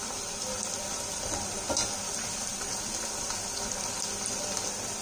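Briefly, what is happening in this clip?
Batter-coated potato pieces deep-frying in hot oil: a steady sizzle, with sharp clicks now and then.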